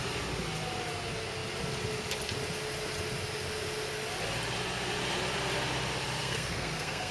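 Engine of a truck-mounted crane running steadily while the crane lowers a level-crossing barrier arm, with a thin whine that holds for a few seconds and then fades.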